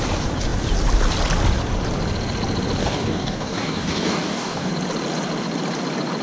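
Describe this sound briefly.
Wind on the microphone with small waves lapping at a sandy shoreline; the low wind rumble comes and goes in gusts.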